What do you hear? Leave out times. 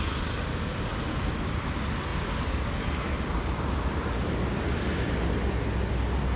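Street traffic: a steady rumble of passing vehicles.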